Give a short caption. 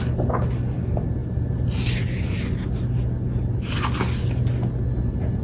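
Pages of a paperback photobook being turned by hand: two faint papery swishes.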